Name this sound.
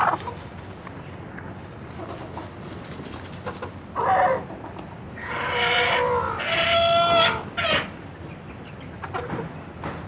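chicken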